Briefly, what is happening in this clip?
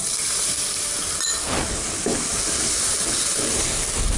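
Chicken stock being stirred into fried red curry paste in a nonstick frying pan with a wooden spatula, the liquid sizzling and bubbling.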